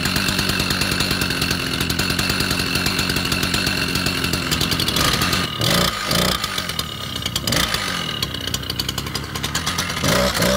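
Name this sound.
cut-off saw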